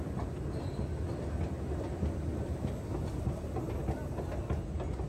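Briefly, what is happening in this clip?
Escalator running: a steady low mechanical rumble from the moving steps and drive.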